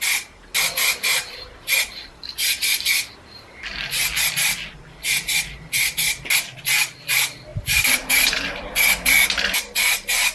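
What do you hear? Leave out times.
Aerosol spray-paint can hissing in many short bursts, each squirt starting and stopping sharply with brief pauses between, as base-coat primer goes onto metal parts.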